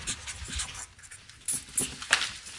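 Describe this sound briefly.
Red felt-tip marker scratching on paper in many short, faint strokes as test papers are marked, over a low steady room hum.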